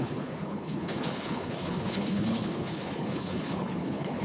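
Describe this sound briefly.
Aerosol can of chrome spray paint hissing: a few short spurts.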